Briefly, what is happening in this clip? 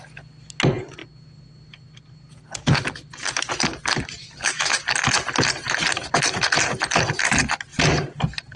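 Close handling noise.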